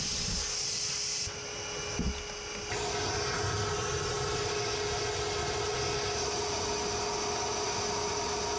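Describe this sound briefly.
A vacuum cleaner runs steadily while a compressed-air blow gun hisses in repeated bursts, switched on and off rapidly at times. It is blowing dust out of a gas water heater's clogged intake filter screen.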